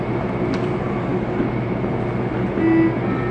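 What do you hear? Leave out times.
Steady low hum of a running hemodialysis machine.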